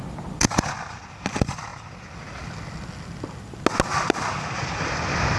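Aerial fireworks going off: sharp bangs in clusters, a pair just over half a second in, another pair around a second and a half, and three more about four seconds in.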